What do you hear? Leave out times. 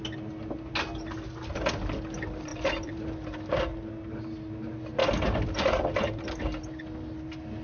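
Timber truck's hydraulic loader crane at work over a steady hum, with several bursts of wooden knocking and clatter as the grapple sets a bundle of logs onto the load and the logs settle against each other.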